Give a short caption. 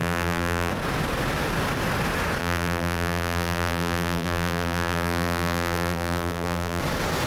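Steady in-flight roar of rushing wind and jet engines at the open rear cargo ramp of an aircraft, with MiG-35 fighters flying close behind.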